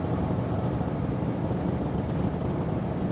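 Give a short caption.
Mercedes-Benz Axor 3344 truck's diesel engine running steadily under way, heard from inside the cab.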